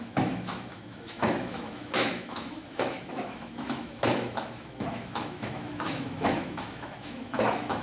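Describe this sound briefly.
Taekwondo kicks striking a kick shield and target paddle.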